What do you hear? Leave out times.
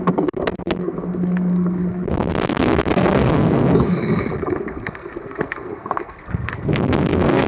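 Scuba diver breathing through a regulator underwater.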